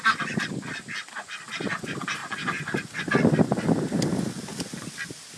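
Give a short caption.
A flock of domestic ducks quacking and chattering in quick, dense calls, with several bursts of low rumbling noise.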